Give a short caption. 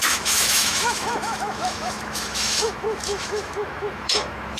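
A plastic carrier bag rustling with handling and light steps.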